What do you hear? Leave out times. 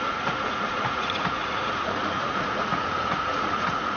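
Metal lathe running steadily with a high steady whine, facing off a round copper tube held in the chuck.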